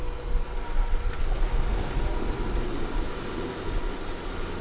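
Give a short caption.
A car engine running steadily at low speed, with a low rumble and faint steady tones, while the car is winched out of soft sand.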